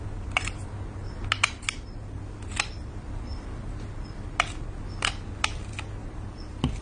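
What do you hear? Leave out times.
A craft knife blade slicing thin pieces off a lipstick: a string of sharp, crisp clicks at irregular intervals as each slice snaps off, over a steady low hum.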